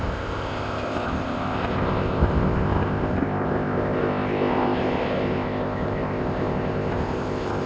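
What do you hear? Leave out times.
Paramotor trike's two-stroke Vittorazi Moster engine and propeller running steadily in flight.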